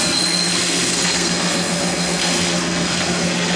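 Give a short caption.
EMD diesel locomotive engine running steadily under way, heard from the cab window.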